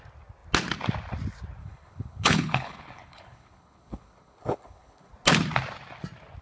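Shotgun fired five times, the shots about one and a half to three seconds apart, the last near the end, each with a short echo. Fainter knocks follow some of the shots.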